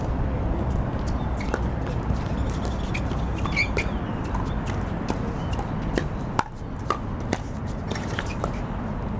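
Pickleball rally: paddles striking the hollow plastic ball in a series of sharp pops at irregular intervals.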